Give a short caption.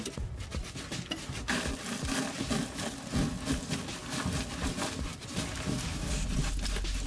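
Hand tools scraping and chipping at packed earth in a cramped dug tunnel: a dense run of rough scrapes and short knocks, one after another.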